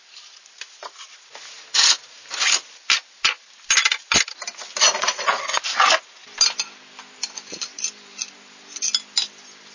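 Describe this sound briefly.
Handling noises: faint scattered clicks and rustles.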